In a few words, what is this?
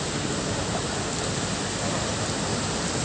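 river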